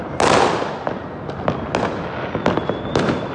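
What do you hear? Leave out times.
Many fireworks and firecrackers going off across a city at once.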